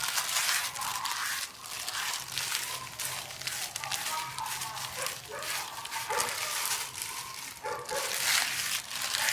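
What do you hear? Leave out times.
Wood fire crackling and snapping in an irregular stream.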